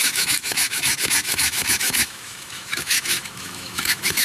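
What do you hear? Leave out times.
A sapling trunk being sawn through by hand in quick strokes.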